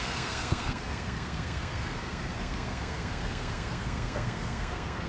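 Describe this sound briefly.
Steady rushing noise of wind and water around a kayak.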